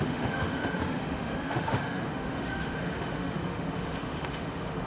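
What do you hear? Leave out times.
Locomotive-hauled five-car tour train (two electric locomotives.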